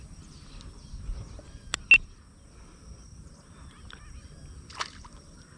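Riverbank ambience: a steady high insect drone with faint bird chirps over a low rumble of outdoor noise. Two sharp clicks come about one and a half seconds in, the second much louder, and a short rustle follows about four and a half seconds in.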